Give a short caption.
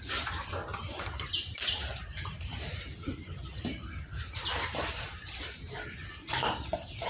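Labrador dog moving about on a tiled floor: faint scattered clicks and taps over a steady low hiss.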